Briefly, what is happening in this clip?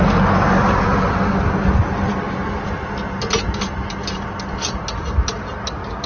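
A passing vehicle.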